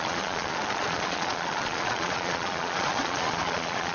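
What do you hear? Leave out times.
Shallow creek water running steadily over a gravel bed.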